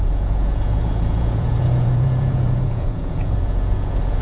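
Peterbilt 379 semi truck's diesel engine running, heard from inside the cab as the truck turns a corner: a steady low drone that swells for a second or two in the middle.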